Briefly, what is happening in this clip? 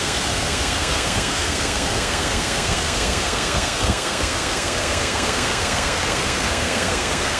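A waterfall cascading over rocks: a steady, even rushing with a low rumble underneath.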